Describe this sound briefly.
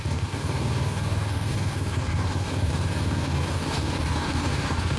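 Tillotson 225 single-cylinder racing engine, a Honda GX-style clone mounted in a motorcycle frame, running steadily with a low, fast, even pulsing beat.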